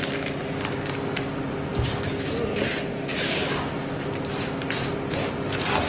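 Wooden spoon stirring a sticky mix of puffed rice cereal, melted marshmallow and M&Ms in a plastic bowl: a few rustling, scraping strokes a second or two apart.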